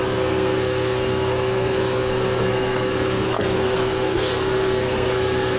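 A faint steady hum with a light hiss, broken by a few soft clicks in the middle.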